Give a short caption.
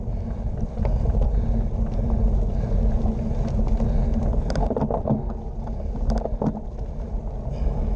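Wind rushing over a bicycle handlebar camera's microphone, with the tyres rumbling on the pavement.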